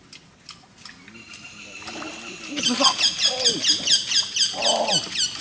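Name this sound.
animal call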